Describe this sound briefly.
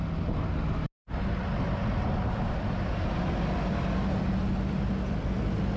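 Fendt 724 Vario tractor's 6.1-litre six-cylinder diesel engine running steadily at a constant pitch.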